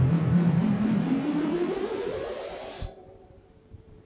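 A loud whooshing, engine-like sound whose pitch climbs steadily, cut off abruptly about three seconds in, as if played back from a device and stopped.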